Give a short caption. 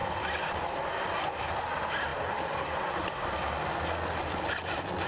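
FRC competition robot's drive motors and gearboxes running under the on-board camera, a loud mechanical whir over a steady noisy din, with a low hum that starts and stops several times as the robot drives and turns.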